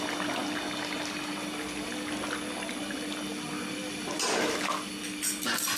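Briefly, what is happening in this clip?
Fish curry simmering and bubbling in a pot.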